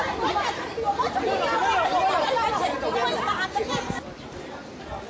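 Several people talking loudly over one another, a jumble of unintelligible voices. A little before the end it cuts to quieter background noise.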